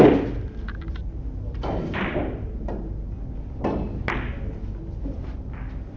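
Three dull thumps about two seconds apart, the first, right at the start, the loudest, over a steady low hum.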